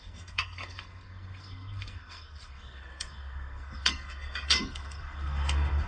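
Light metallic clinks and ticks from steel bolts, nuts and a steel mounting plate being handled and fitted onto a car's suspension strut tower, over a low steady hum that grows louder near the end.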